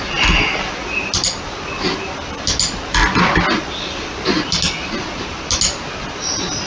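Scattered clicks of a computer keyboard and mouse, often in quick pairs, with short pauses between.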